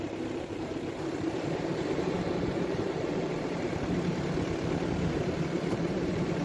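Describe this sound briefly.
Backhoe loader's diesel engine running steadily at constant speed close by.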